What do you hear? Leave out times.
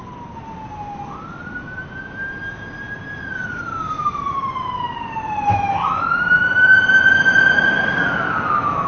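Emergency vehicle siren wailing.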